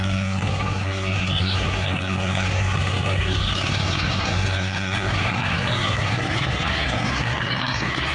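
Tractor engine running steadily with a low, even hum.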